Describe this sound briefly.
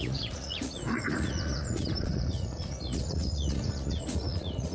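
Many songbirds chirping and trilling over one another.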